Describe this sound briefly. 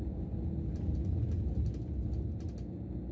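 Scania K410 coach's rear-mounted DC13 inline-six diesel running under way, heard from inside the lower deck as a steady low drone.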